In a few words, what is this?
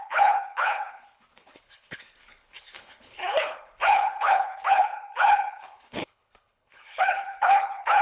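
dog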